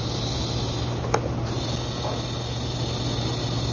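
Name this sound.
TIG welder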